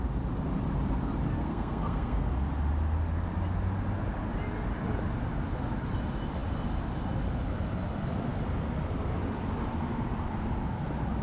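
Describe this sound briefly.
Motor traffic on a city street: car engines and tyres driving past close by.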